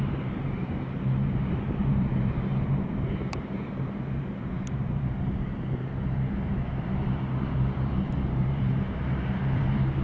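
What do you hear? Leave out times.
De Havilland Dash 8-400 turboprop taxiing at low power.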